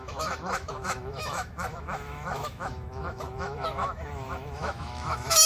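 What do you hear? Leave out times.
A flock of Canada geese honking continuously, many short calls overlapping in quick succession.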